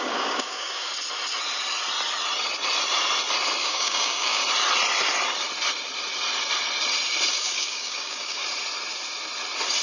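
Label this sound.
hiss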